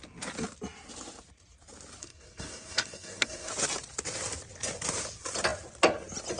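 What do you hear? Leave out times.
Scattered metal clicks and clanks from Equal-i-zer weight-distribution hitch hardware being handled as its pins and latches are worked loose.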